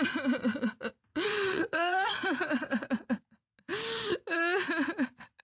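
A woman's voice acting out loud, exaggerated wailing and sobbing ('uheoheoheong, uheong uheong, uuuuung'), in four drawn-out bouts with wavering pitch.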